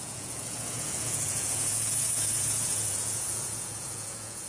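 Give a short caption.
A road vehicle driving past.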